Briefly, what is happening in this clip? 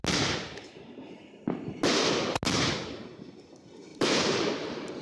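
Aerial fireworks bursting overhead at close range.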